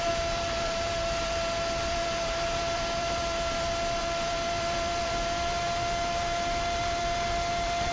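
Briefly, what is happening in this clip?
Brushless electric motor and propeller of a small flying wing running at cruise, heard from on board as a steady whine over wind hiss.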